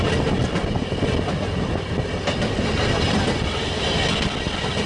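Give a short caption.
Railroad speeder car riding along the track, heard from aboard: a steady rolling rumble with repeated sharp clacks as its steel wheels cross the rail joints.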